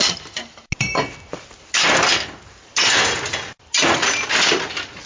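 Scrap metal being shifted and dropped in and beside a pickup bed: a series of clanks and knocks, with three louder metal crashes about a second apart in the middle, each fading quickly.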